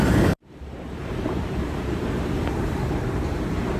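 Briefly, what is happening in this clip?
Loud, steady rumbling noise of a metro station interior heard from a moving walkway.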